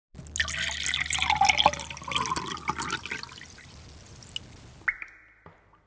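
Water pouring and trickling with splashes and drips, fading out about five seconds in.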